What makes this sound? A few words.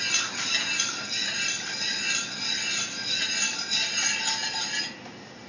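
whisk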